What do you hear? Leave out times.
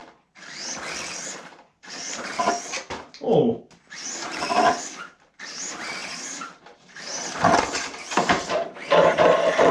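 Small electric RC crawler's motor and gear drivetrain whirring in repeated short throttle bursts, with tyres scrabbling on a concrete floor.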